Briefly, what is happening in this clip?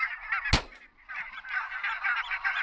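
A flock of geese honking continuously.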